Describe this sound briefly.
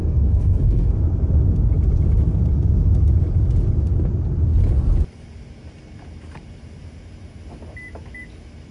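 Steady low road and engine rumble inside the cabin of a moving Toyota HiAce van, with a few light clicks.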